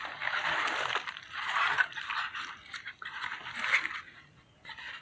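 Stiff sansevieria leaves and dry plant litter rustling and crunching as the plant clump is handled, in several bursts that die down near the end.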